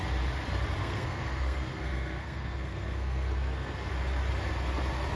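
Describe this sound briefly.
JR Shikoku white Anpanman train, a 2000-series diesel multiple unit, pulling past at low speed with a steady heavy low rumble from its diesel engines and the wheels rolling on the rails.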